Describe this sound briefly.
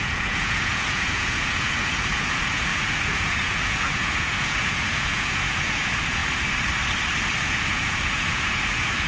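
Small stream flowing and bubbling steadily over its bed.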